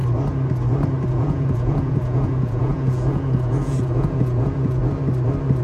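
Honda car engine running at a steady speed, a low even hum heard from inside the cabin.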